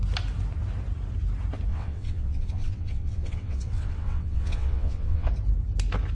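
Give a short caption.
A steady low rumble of room tone with scattered small clicks and rustles from people moving, including a man taking off his glasses.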